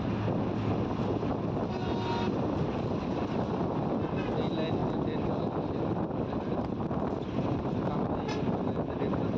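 Steady, loud running noise and wind rush of a moving vehicle at speed, with a few faint brief higher sounds on top.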